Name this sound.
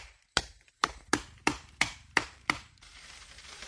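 machete chopping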